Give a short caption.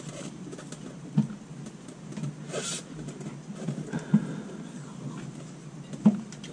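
Hands working overhead on a PVC condensate drain line and foam-insulated refrigerant line: scattered light clicks, taps and rustling, with a few soft breaths.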